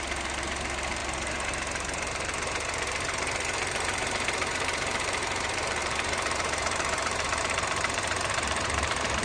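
A Chevrolet Tracker's turbocharged three-cylinder engine idling with a fast, dry knocking tick, "batendo seco", which is put down to its mechanical brake vacuum pump and is said to be normal for these engines.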